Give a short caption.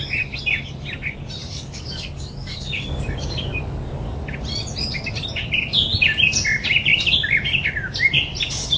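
Songbirds singing.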